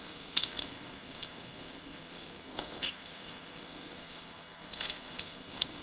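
A few light clicks and taps, about half a second in, near the middle and near the end, over a steady hiss.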